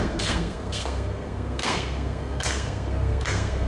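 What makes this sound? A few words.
footsteps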